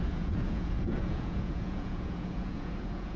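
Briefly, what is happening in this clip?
Düwag GT8S articulated tram heard from inside the passenger saloon while under way: a steady low rumble from the motors and running gear, with occasional clacks from the wheels on the track.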